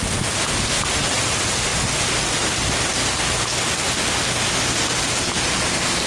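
Heavy rain pouring onto a paved parking lot: a steady hiss with a few faint ticks of drops.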